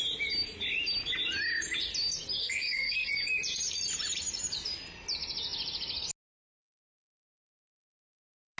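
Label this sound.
birds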